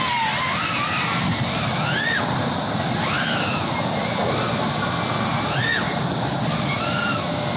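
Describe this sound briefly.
Brushless motors and propellers of a 100 mm mini racing quadcopter whining.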